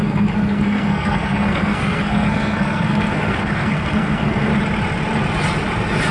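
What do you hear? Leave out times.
Truck engine running steadily with road and tyre noise, heard from inside the cab while driving.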